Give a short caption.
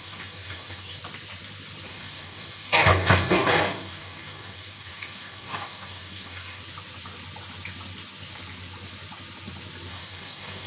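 Sattu-stuffed littis deep-frying in hot oil in a kadai: a steady sizzle.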